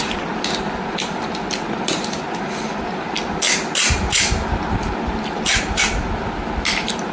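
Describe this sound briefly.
Snail curry being eaten by hand: short, sharp, wet mouth smacks and sucks as the snails are sucked from their shells.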